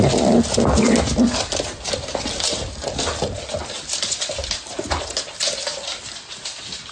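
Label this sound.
puppy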